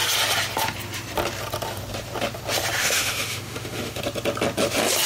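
Cardstock and paper handled on a tabletop: rustling and sliding in several bursts, the loudest near the end.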